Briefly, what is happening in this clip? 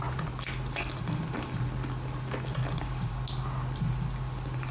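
Close-miked eating of spaghetti in tomato sauce: wet chewing and slurping of noodles, with irregular sharp mouth clicks and smacks, over a steady low hum.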